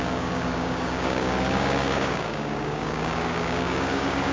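Paramotor engine and propeller running in flight, heard from the pilot's seat. The engine note drops briefly about halfway through as the throttle eases off, then rises again.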